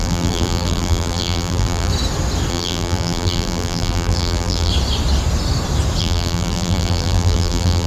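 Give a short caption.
Many small birds chirping continuously over a steady low rumble.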